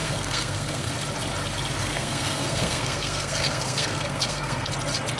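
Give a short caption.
Water running into a reverse-osmosis filter's pre-filter housings as they fill under supply pressure during a flush, a faint steady hiss.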